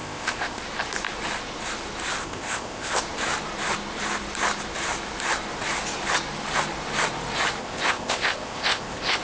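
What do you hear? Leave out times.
Slicker brush with wire pins drawn through a cat's fur.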